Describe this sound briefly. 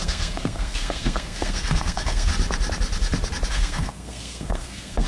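A child drawing on paper at a table: irregular short scratchy strokes.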